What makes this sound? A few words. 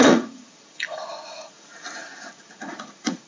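kitchen knife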